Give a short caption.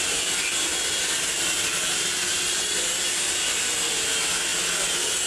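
Small radio-controlled toy helicopter flying.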